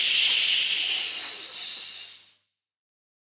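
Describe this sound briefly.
Chanted voices finish a line.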